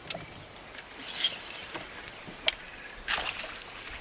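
A hooked fish splashing at the surface as it is reeled in toward the boat, in scattered short bursts, with one sharp click a little past halfway.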